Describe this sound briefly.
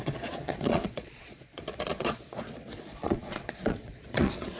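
A kitten scrambling in and around a cardboard box, its claws scratching and tapping on the cardboard in irregular clicks and rustles.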